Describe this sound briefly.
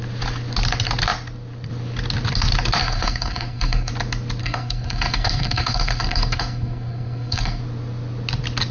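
Typing on a computer keyboard with low-profile keys.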